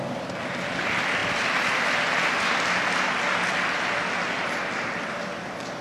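Audience applauding, swelling about a second in and slowly fading toward the end.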